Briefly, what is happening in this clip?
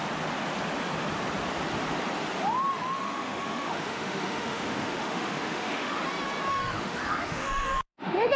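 Steady rush of water pouring over a broad rock slide of a waterfall, with children's drawn-out shouts and whoops rising and falling several times.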